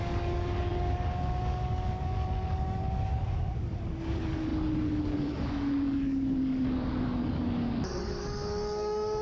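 Suzuki GSX-S750's inline-four engine pulling hard at highway speed, with wind rushing over the microphone. Its pitch climbs, drops at an upshift about three and a half seconds in, then sags slowly. In a second shot from the roadside a motorcycle comes closer with its pitch rising, then falls sharply in pitch and level as it passes, near the end.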